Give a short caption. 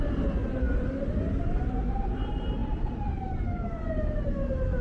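Emergency vehicle siren wailing.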